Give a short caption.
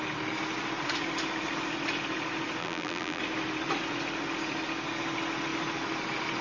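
Bobcat 418 mini excavator's diesel engine running steadily while the excavator digs, its note dipping and recovering several times. A few faint knocks sound now and then.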